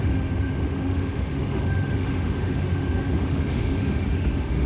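Sydney Trains Tangara double-deck electric train running past along the platform: a steady low rumble of wheels on rails with a thin high whine that fades out about three and a half seconds in.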